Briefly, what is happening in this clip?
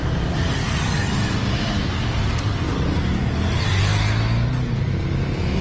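Several motorcycles, mostly off-road dirt bikes, ride past one after another with their engines revving.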